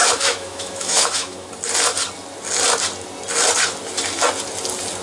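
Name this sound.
knife chopping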